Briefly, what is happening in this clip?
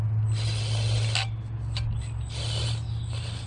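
Traxxas TRX-4M 1/18-scale RC crawler's motor and drivetrain whirring in four short throttle bursts over a steady low hum, as the crawler is worked against an obstacle it is hung up on.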